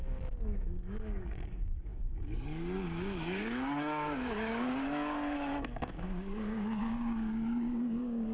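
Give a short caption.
Mini JCW Rally 3.0i rally-raid car's engine running hard at high revs.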